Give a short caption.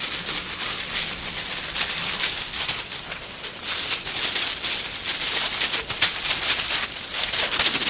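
Plastic-gloved hands rubbing and kneading a wet, soapy Karachay-wool felt slipper against bubble wrap as it is fulled. The sound is a continuous hissing rub with many small crackles.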